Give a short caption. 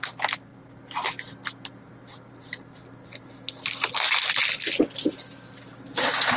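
Trading-card pack wrapper crinkling as it is torn open and handled, with the cards sliding out. It comes in bursts of crackling.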